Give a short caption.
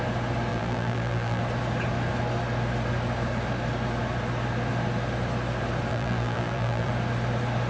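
A boat's engine running steadily at idle, an even low hum with no change in pitch, heard from on board.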